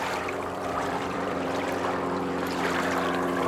Ptasi Raj, Gdańsk, Poland - Grobla tama
Grobla mała tama